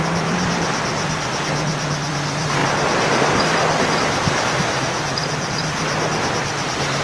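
Small waves washing onto a sandy beach, a steady hiss that swells and eases every couple of seconds. Above it, insects keep up a high, evenly pulsing trill.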